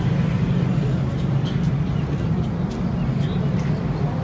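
Street ambience: a steady low hum of traffic, with a few short, faint high chirps scattered through.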